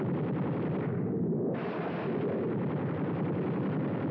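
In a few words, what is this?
gunfire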